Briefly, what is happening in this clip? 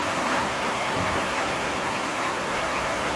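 Heavy Pacific surf washing and crashing over basalt rocks: a steady rush of churning water with a few louder surges.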